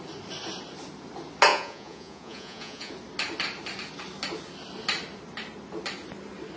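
Stainless-steel kitchenware clinking as powder is measured out: a steel tumbler knocked and tapped on a steel plate. One sharp clink comes about one and a half seconds in, then a few lighter taps.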